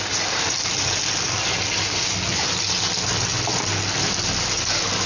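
Moong dal pakodas deep-frying in hot oil in a kadai: a steady sizzle and bubbling as fresh batter is dropped in and cooks.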